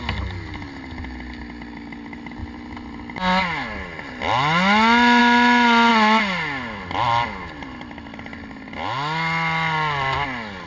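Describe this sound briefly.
Two-stroke top-handle chainsaw revving up several times, with its pitch rising and falling, and idling in between.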